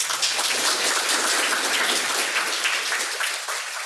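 Audience applauding: many hands clapping together, strongest in the middle and tapering off near the end.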